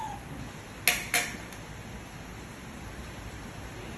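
A baby macaque's short falling squeak near the start. About a second in come two louder sharp clicks, about a third of a second apart: a metal utensil knocking on a ceramic plate.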